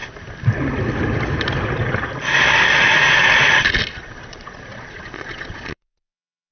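A diver's exhaled breath bubbling out of a scuba regulator underwater, one burst lasting about a second and a half, starting about two and a half seconds in, over a low watery rumble. The sound cuts off to silence about six seconds in.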